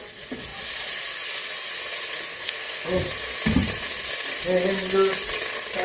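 Drained ground beef sizzling in a hot pot, a steady hiss that starts as the meat is tipped back in from the colander. Two dull knocks about halfway through.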